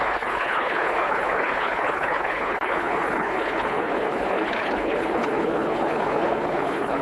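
Steady, loud rushing background noise with a low hum underneath, picked up by an old camcorder microphone in a large hall.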